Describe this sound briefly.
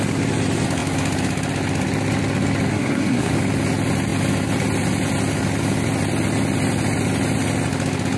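Large band sawmill running as it cuts through a big log, a loud steady mechanical drone that holds the same pitch throughout.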